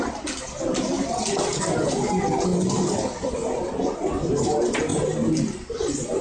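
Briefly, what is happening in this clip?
Thin Bible pages rustling as they are leafed through, in irregular short bursts, with faint low murmured voices underneath.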